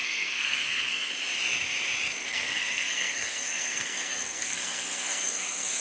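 Ryobi 1,600 PSI electric pressure washer running as a foam cannon sprays soap foam onto a car: a steady hiss of spray with a thin high whine throughout.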